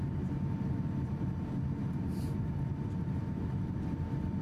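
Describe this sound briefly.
Cabin noise of an Airbus A350-900 taxiing, heard from a passenger seat: a steady low rumble with a steady whine from its Rolls-Royce Trent XWB engines at taxi power.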